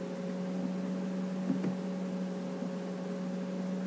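Steady low hum over an even hiss: the background noise of a home narration recording between spoken lines.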